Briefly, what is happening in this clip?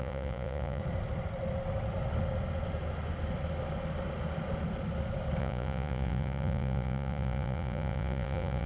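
Motorbike riding along at steady speed: its engine running evenly, with road and wind noise.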